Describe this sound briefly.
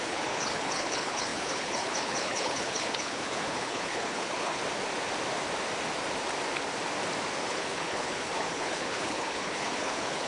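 River water rushing steadily over a rocky stretch of shallow rapids.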